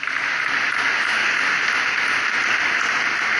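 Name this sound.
noise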